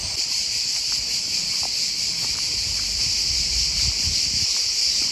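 A chorus of cicadas singing: a steady, high-pitched buzz that does not let up.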